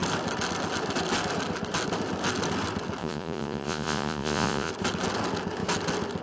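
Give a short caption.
Small engine of a rail motorcar (speeder) running steadily under way along the track, loud and close.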